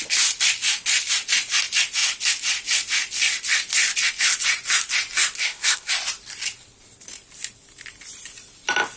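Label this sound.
sandpaper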